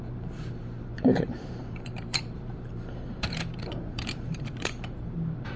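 A thump about a second in, then a handful of short sharp clicks of wooden colored pencils knocking together as one is put back and another taken from a row of pencils. A steady low hum runs underneath.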